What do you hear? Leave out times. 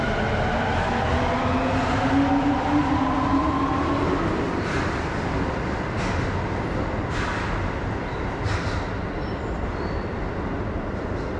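Subway train pulling out of the station.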